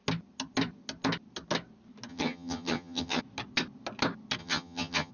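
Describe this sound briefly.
Small neodymium magnet balls clicking sharply as they snap onto one another, many clicks in quick irregular runs, with stretches of soft rubbing and rattling as rows of balls are pressed and slid into place.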